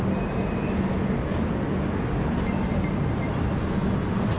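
Kaziranga Express passenger train rolling slowly out of the station, heard from a coach doorway: a steady rumble with a low hum and a few faint clicks.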